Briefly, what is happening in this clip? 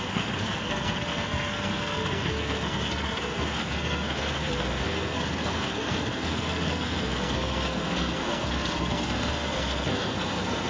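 Farm machinery engine running steadily during field work, with a low hum and a slowly wandering tone. Wind blows on the microphone throughout.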